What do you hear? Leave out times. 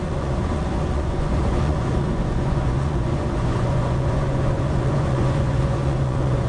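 Mazda MX-5 race car's four-cylinder engine heard from the cockpit under full throttle.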